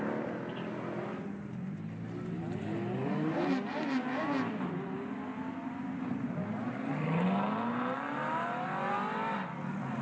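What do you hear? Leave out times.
Several supercars, a Ferrari F430 V8 among them, accelerating hard one after another, each engine revving up steeply and dropping in pitch at quick upshifts, over and over.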